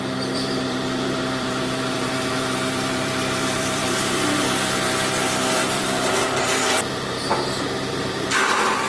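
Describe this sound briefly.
Pine boards knocking against each other and the workbench as they are unstacked and laid side by side: a quick series of sharp wooden knocks.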